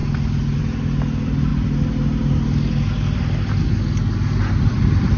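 An engine running at a steady idle, a low even rumble. A sharp knock comes near the end.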